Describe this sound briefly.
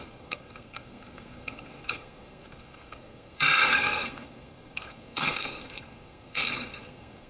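Small metallic clicks and rattles of a steel nut and washer being spun by hand down a threaded rod.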